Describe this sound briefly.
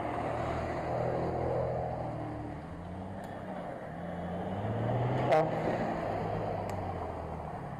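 Off-road 4x4 engines climbing a muddy forest track one after another, growing louder and revving up and down as they pull through.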